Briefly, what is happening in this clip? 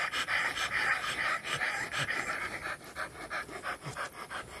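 Two rottweilers panting fast and heavily with their mouths open, from the exertion of mating.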